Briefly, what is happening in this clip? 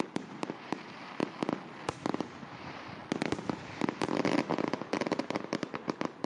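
Fireworks display.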